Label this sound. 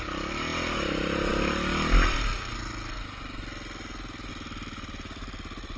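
dirt bike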